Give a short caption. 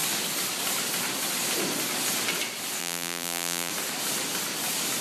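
Automatic folder gluer running at production speed, feeding paper French fries box blanks through its belts and rollers: a steady, hissy mechanical clatter with a fast, even rhythm and an occasional sharper click.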